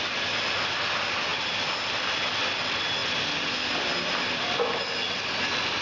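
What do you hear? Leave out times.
Four-head horizontal lath slicing machine (multi-saw resaw) running, its saw blades and motors making a steady, loud whine with several high tones held throughout, as a board is fed in by the spiked feed roller.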